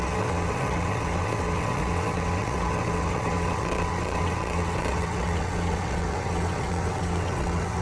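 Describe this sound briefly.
Nespresso VertuoPlus capsule coffee machine brewing.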